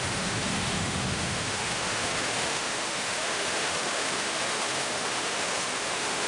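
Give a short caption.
Heavy rain pouring down in a steady hiss.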